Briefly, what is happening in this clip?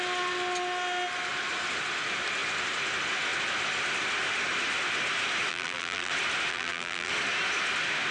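Steady roar of street traffic.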